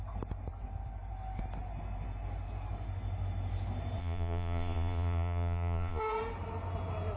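Diesel locomotive and its passenger coaches rolling past close by, a heavy rumble that grows louder as the train comes alongside. A brief horn note sounds a little after five and a half seconds in.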